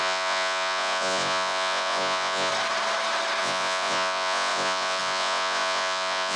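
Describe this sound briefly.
Electric hot-air popcorn machine running: its fan blows steadily with a constant whine, and scattered sharp pops come from kernels popping and corn being blown out of the chute.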